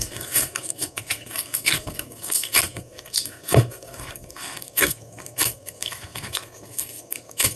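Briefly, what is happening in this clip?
Glossy slime being squeezed, pressed and kneaded by hand in a glass bowl: irregular sharp clicks and pops, with two short pauses.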